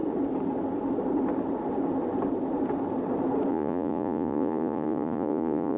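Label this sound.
train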